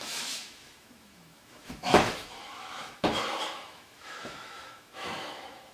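A man breathing hard and panting during burpees, with thuds of his feet and hands on a wooden floor; the loudest thud comes about two seconds in and another sharp one a second later.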